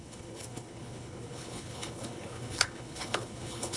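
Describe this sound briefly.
Thin paper trivia cards being dealt one at a time onto a pile on a wooden tabletop.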